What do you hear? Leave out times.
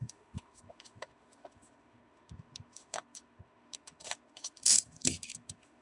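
Cardboard trading-card box being slit open with a box cutter and handled in gloved hands: scattered clicks, scrapes and knocks.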